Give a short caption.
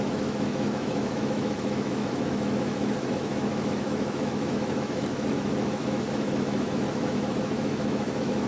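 Rooftop air-handling unit (fan or air conditioner) running with a steady, even hum over a whooshing hiss.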